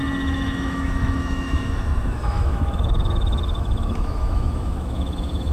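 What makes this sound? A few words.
model airplane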